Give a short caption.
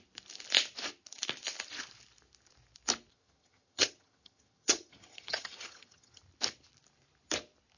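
Glossy slime being stretched, folded and squeezed by hand, giving sticky crackling and sharp pops.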